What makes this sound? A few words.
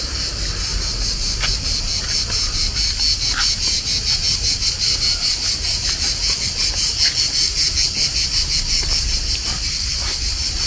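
cicada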